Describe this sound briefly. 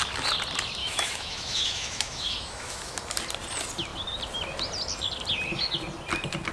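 Small songbirds chirping and singing throughout.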